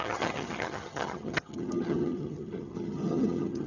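Audience applause that dies away after a second and a half. Then a sharp knock and muffled rustling and rubbing as the presenter's clip-on microphone is handled against his clothing.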